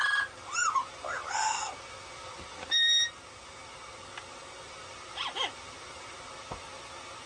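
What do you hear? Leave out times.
Yellow-headed Amazon parrot calling.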